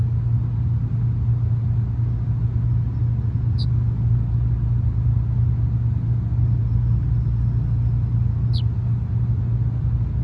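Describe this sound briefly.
A steady low rumble or hum runs throughout.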